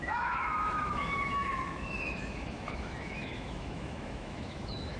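Fox calling: one loud, drawn-out, wavering call starting just after the beginning and lasting over a second, then a few fainter, shorter calls, over a steady background hiss.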